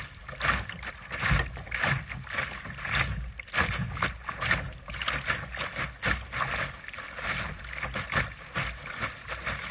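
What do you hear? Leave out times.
Water splashing and slapping irregularly against the bow of a Sunfish sailboat's hull as it sails through chop, over a low rumble of wind on the microphone.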